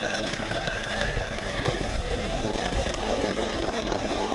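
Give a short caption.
Electric skateboard rolling fast over brick paving: a loud rolling rumble of the wheels on the bricks.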